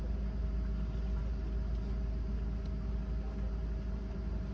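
Steady low hum inside a parked airliner's cabin, with two faint steady tones riding over the rumble.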